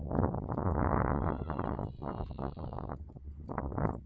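Footsteps crunching on hard-packed snow in a quick, irregular run of crunches, with a faint high squeak in the middle.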